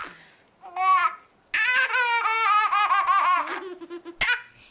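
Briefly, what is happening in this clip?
Baby laughing hard in about five high-pitched bouts of rapid, pulsing giggles, with short breaks between them.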